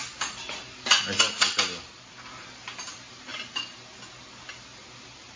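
Sharp metallic clinks and rattles of a motorcycle's exhaust pipe and its steel mounting bracket being worked loose by hand, with a quick cluster about a second in and a few lighter clicks after.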